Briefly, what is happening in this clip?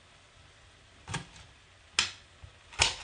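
Kitchen knife slicing green chillies on a glass chopping board.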